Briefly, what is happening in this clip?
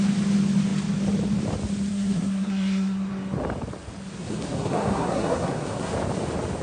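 Outboard motor of a Zodiac inflatable boat running steadily at speed, with water rushing past and wind on the microphone.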